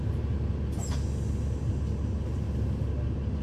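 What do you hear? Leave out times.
Interior of a 2012 NABI 40-SFW transit bus under way: steady rumble of its Cummins ISL9 diesel engine and the road, with a few sharp rattles or clicks.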